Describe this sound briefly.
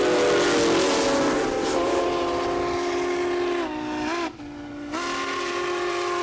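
Steam locomotive's chime whistle blowing long blasts, several notes sounding together as one chord, with short breaks and brief sags in pitch.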